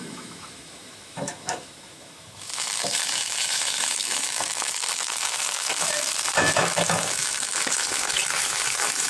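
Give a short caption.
Eggs sizzling in a frying pan on a portable butane stove.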